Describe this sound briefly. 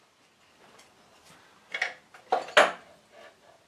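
Rockwell woodworking bandsaw running with a steady motor hum and cutting a small piece of thin plywood, louder while the blade is in the wood.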